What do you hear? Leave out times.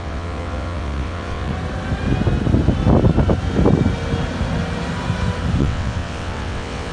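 Caterpillar 906H compact wheel loader's diesel engine running as the machine drives and turns, with a steady low rumble.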